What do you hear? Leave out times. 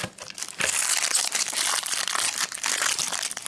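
Crinkly wrapper of a trading-card pack being handled and worked open: a few soft handling clicks.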